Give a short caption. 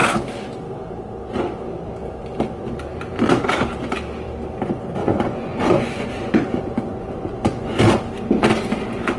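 A cardboard shipping box being opened by hand: packing tape torn and peeled off.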